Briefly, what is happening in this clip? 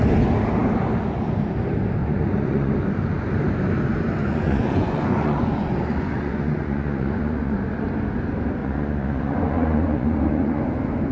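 Road traffic on a nearby multi-lane road: a steady rumble of engines and tyres, with several cars passing close by, each swelling and fading.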